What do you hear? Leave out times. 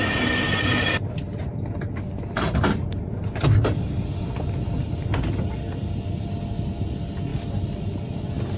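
Wheels of a local electric passenger train squealing with a steady high whine over loud rolling noise as it moves along the platform.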